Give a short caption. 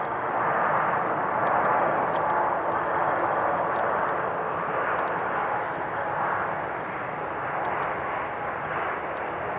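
Jet airliner engines: a steady rushing roar that swells and eases in slow waves.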